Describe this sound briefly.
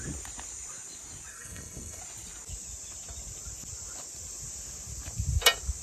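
Steady high chirring of insects in the summer field.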